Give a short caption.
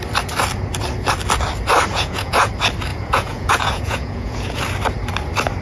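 A Helle Eggen knife with a Sandvik 12C27 stainless blade shaving curls down a split stick of wood to make a feather stick.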